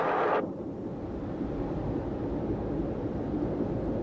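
British Rail Class 46 diesel locomotive running at about 100 mph: a loud rushing noise cuts off about half a second in, then a steady low rumble.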